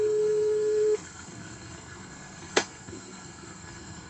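Telephone ringback tone heard through a phone's speaker: one steady mid-pitched beep about a second long near the start, the called line ringing with no answer yet. A single sharp click a little past halfway.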